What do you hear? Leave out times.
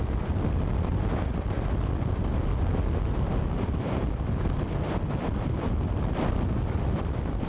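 Wind buffeting the microphone of a camera on a moving vehicle, over steady tyre and road noise, a deep, unbroken rush.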